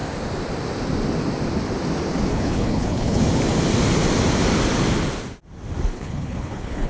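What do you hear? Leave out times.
Ocean surf washing up a sandy beach, with wind buffeting the microphone.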